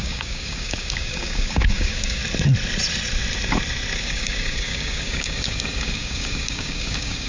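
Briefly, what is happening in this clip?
Underwater ambience over a rocky seabed: a low water rumble with a constant faint crackle, broken by a few sharp clicks and knocks.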